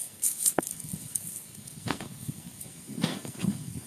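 A hand scraping and rummaging through wood-chip mulch and soil, with dry chips and straw rustling and crackling in a few short bursts.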